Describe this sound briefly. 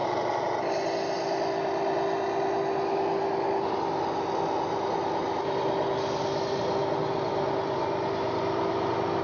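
Simulated diesel truck engine sound from radio-controlled model trucks' sound modules: a steady engine note that climbs slightly in pitch.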